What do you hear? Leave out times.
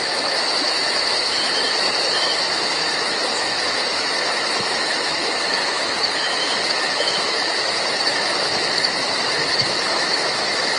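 Insects chirring steadily in a woodland evening ambience.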